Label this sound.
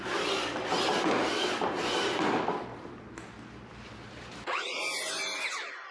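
miter saw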